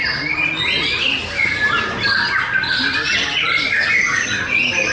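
White-rumped shamas singing, a dense, continuous jumble of overlapping whistles, chirps and harsh notes from several birds at once.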